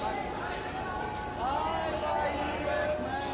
Cantt, Mirpur Cantonment, Mirpur, Kanpur, Uttar Pradesh, Inde - Kampur Station
Kampur Station
Ambiance gare centrale de Kampur
Kanpur Nagar, Uttar Pradesh, India, 14 March 2003, 17:00